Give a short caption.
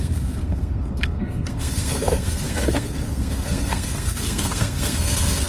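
Steady low vehicle rumble heard inside a pickup truck's cab.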